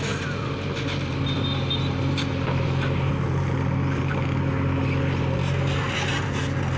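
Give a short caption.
JCB 3DX backhoe loader's diesel engine running steadily under working load as the backhoe digs and dumps soil.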